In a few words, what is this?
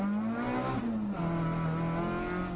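rally car engine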